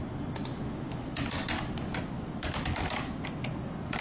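Computer keyboard typing: three short bursts of keystrokes with pauses between.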